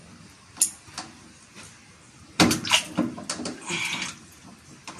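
Water in a tank splashing and sloshing as hands and pliers work in it, with a few sharp clicks and knocks and a loud cluster of splashes a little past halfway.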